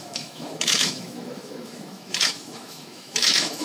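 A horse's hooves clattering and scraping on a hard church floor: four sharp, uneven knocks in about four seconds.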